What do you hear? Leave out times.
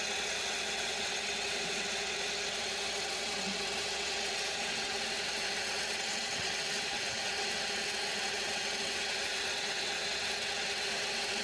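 CNC router spindle running steadily with a carving bit cutting a relief into a wooden panel: a constant motor hum with one held pitch under a dense hiss from the cutter in the wood.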